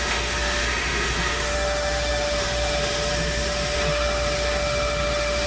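Electric dog-grooming clipper fitted with a 4F blade, running with a steady buzz as it clips the fur on a dog's leg.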